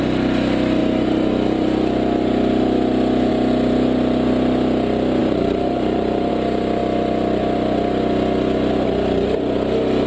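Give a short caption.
Small gasoline engine of a 20-ton horizontal log splitter running steadily, its note dipping briefly several times as the hydraulic ram takes load splitting logs.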